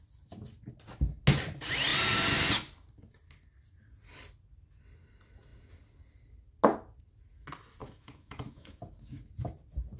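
Cordless drill-driver spinning out a fastener from a chainsaw's housing in one run of about a second and a half, its motor whine rising slightly. A sharp click about seven seconds in and small clicks and rattles of tools and parts come before and after.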